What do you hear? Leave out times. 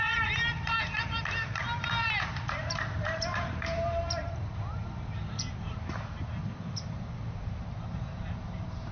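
Players on a cricket field shouting calls to each other in two spells, high-pitched and drawn-out, over a steady low rumble.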